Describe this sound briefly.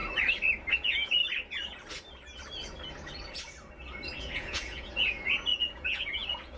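Caged red-billed leiothrixes (Pekin robins) chirping and calling: many short, quick-pitched chirps and sharp ticks in busy runs with brief lulls.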